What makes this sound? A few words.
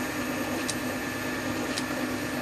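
lathe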